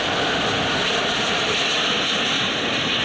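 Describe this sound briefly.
British Airways Airbus A350's Rolls-Royce Trent XWB turbofans on final approach.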